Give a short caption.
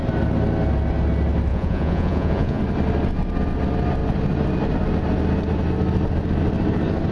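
Diesel railcar running along the line, heard from inside the passenger cabin: a steady low drone of the engine and running gear.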